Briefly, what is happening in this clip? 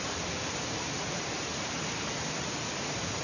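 Underground waterfall inside a cave: a steady, unbroken rush of falling water.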